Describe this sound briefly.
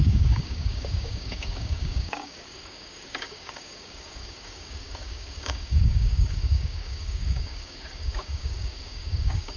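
Scattered light clicks and taps of plastic bottles being cut and handled with a knife. Under them runs a steady high-pitched insect drone, with uneven low rumbles coming and going.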